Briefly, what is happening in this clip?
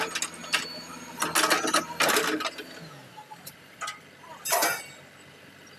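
JCB 3DX backhoe loader's diesel engine running as it works over gravel.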